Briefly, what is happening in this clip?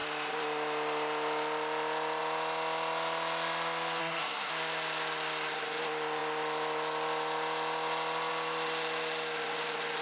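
Suzuki GSX-R600 inline-four engine running at steady cruising revs, heard from on the bike.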